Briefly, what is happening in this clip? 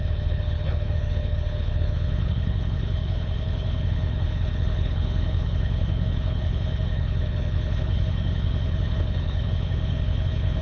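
Vehicle engine idling steadily, a heavy low rumble with a constant high whine over it.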